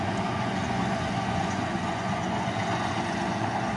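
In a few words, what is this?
diesel engine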